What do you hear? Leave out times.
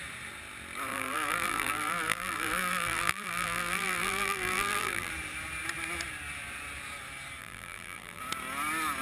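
125cc two-stroke motocross bike engine revving hard, its pitch climbing and dropping again and again as it is run through the gears and backed off for turns. A few sharp knocks cut through it.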